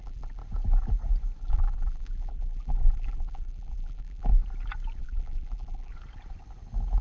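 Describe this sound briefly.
Underwater ambience picked up by a camera on the seabed: uneven low rumbling surges of moving water, with scattered sharp clicks and a faint steady hum.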